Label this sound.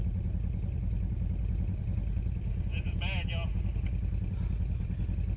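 UTV engine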